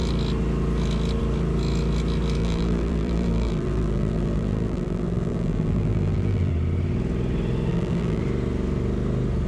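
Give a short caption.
Side-by-side UTV engine noise.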